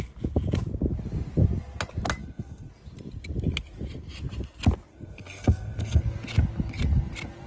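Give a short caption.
Hoof knife paring the sole and frog of a horse's hoof: irregular scraping strokes with sharp clicks and low knocks.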